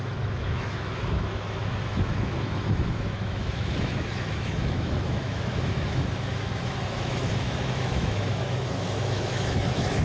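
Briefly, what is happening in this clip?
DJ class diesel-electric locomotive under power.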